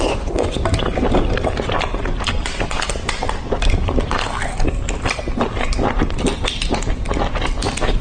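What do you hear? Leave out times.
Shells of cooked eggs crackling and snapping as fingers crack and peel them close to the microphone: a dense, steady run of small sharp clicks.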